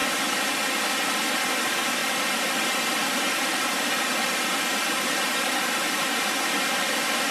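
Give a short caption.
Water pouring down a cascading three-tiered waterfall: a steady, unbroken rush with no change in level.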